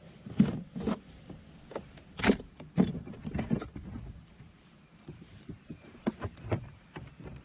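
Irregular clicks, knocks and short rattles from fishing gear being handled in a plastic kayak.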